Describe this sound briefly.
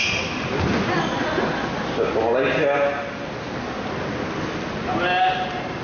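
A squash rally in a large hall: the ball is struck by rackets and slaps against the court walls in a string of sharp, irregular hits, mixed with high squeaks of shoes on the court floor. Voices murmur underneath.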